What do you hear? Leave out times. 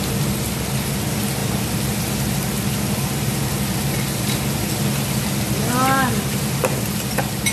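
Soup cooking in pots on a gas stove: a steady hiss over a low hum.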